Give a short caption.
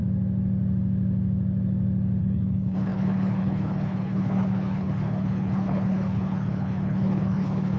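Moored minesweeper's engines running with a steady low hum. The surrounding noise and the exact tone of the hum change abruptly several times where the recording is spliced.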